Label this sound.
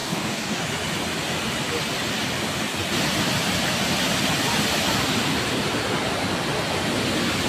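waterfall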